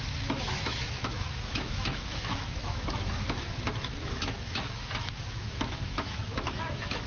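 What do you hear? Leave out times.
Noodles and vegetables sizzling in a large flat wok, with a metal spatula and tongs scraping and clacking against the pan in frequent short clicks over the steady hiss of the frying. A steady low rumble runs underneath.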